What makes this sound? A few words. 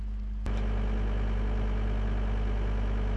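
skid steer engine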